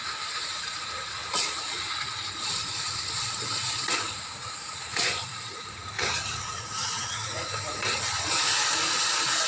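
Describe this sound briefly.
Stir-frying in a wok: a steady sizzle of mushrooms and midin fern in hot oil, with a metal spatula repeatedly knocking and scraping against the wok.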